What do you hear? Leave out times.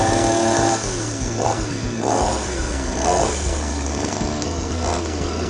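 Two-stroke chainsaw running on its newly fitted bar and chain for a test run.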